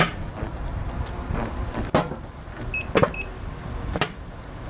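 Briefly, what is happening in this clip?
Gotway MCM4 electric unicycle riding, heard from a camera mounted low on it.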